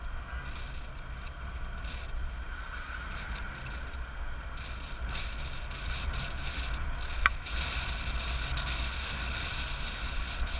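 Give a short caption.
Wind rumble on the microphone and street traffic noise while riding a bicycle along a city street.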